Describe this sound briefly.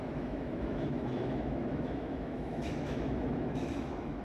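TTC Line 2 subway train of T1 cars running through the station.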